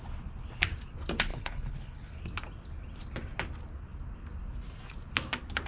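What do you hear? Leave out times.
Footsteps and scattered sharp knocks on a wooden pier deck as a crab net line is handled, over a steady low rumble.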